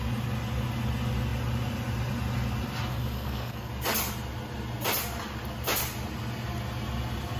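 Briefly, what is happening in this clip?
Sliced shallots sizzling in oil in a stainless steel wok over a steady low hum.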